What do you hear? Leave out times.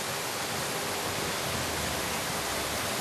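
Mountain stream rushing over rocks, heard from the road above as a steady wash of water noise. A brief low bump.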